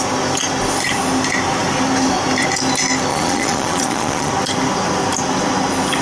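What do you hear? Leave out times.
Someone chewing food, with faint scattered clicks over a steady low hum.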